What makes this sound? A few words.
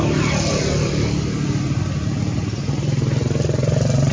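engine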